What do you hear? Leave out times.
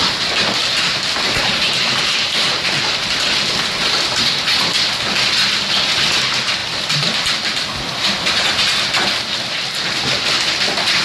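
Hail and rain coming down hard: a dense, steady patter of countless small hailstones and drops hitting the ground and hard surfaces.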